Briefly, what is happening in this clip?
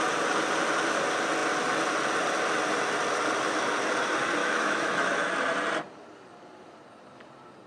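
Electric roof-lift motor of a Palomino Real-Lite SS-1251 pop-up truck camper running steadily as it raises the soft-sided top.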